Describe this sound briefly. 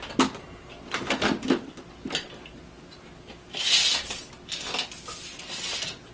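Clicks and small metallic clinks as tools are handled at the floor.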